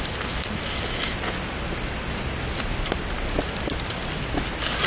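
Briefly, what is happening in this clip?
Wood campfire crackling: a few scattered sharp pops from the burning logs.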